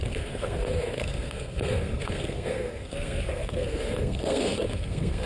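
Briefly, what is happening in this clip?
Cross-country skis swishing over a snow-covered track and ski poles planting, under a low rumble on the camera's microphone.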